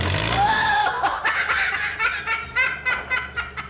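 A high-pitched voice laughing and snickering in short laughs.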